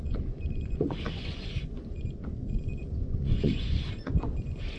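Baitcasting reel being cranked in several short bursts, its gears whirring, as a hooked fish is reeled in. Low wind and water rumble runs underneath.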